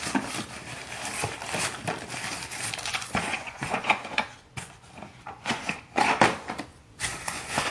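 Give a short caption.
Hands rummaging through shredded paper packing filler in a cardboard box: irregular crinkling and rustling, with frequent sharper crackles as the filler is squeezed and shifted.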